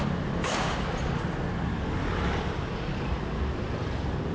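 Street traffic: cars and scooters running past in a steady, loud rumble, with a brief hiss about half a second in.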